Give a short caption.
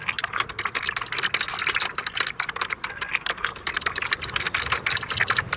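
Balls rolling through a wooden kinetic marble run, its tipping track levers lifting balls step by step: a dense, continuous clatter of small wooden clicks and knocks.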